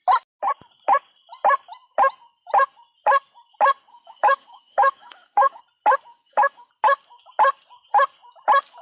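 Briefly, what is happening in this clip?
White-breasted waterhen calls.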